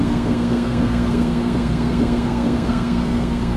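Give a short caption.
Steady mechanical hum of a Metrolink commuter train heard from inside a passenger car.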